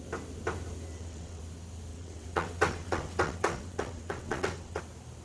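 Chalk tapping and scraping on a chalkboard while writing: two taps early on, then a quick run of about ten sharp taps in the middle, over a low steady hum.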